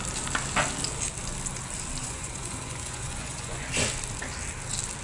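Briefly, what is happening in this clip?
Flour-and-cornstarch-coated milkfish pieces sizzling steadily in hot oil in a wok, with a few sharp clicks of metal tongs turning them.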